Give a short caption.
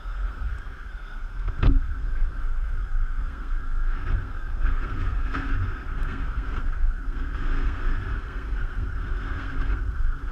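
Gusty wind buffeting the microphone, with a distant fire-engine siren holding a high tone underneath.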